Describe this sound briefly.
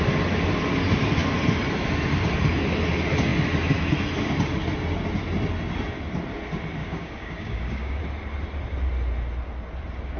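ČD class 810 diesel railcar pulling out of the station.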